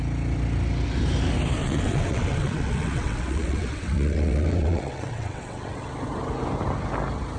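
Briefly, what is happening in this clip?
Motorbike engine running as the bike rides along a street, with wind buffeting the microphone and road noise.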